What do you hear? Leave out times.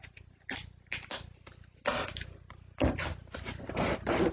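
Cardboard packaging being opened by hand: a few short sharp clicks and tearing sounds.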